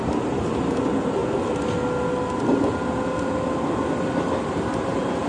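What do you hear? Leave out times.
Izuhakone Railway 3000-series electric train running, heard from the driver's cab.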